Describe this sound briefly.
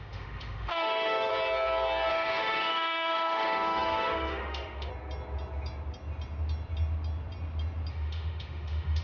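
CSX diesel locomotive's multi-chime air horn sounding the grade-crossing signal of long, long, short, long blasts, the last one the longest.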